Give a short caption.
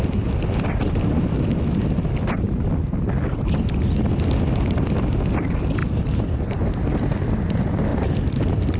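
Steady wind rush and low rumble on the microphone of a moving scooter, with faint ticks scattered through.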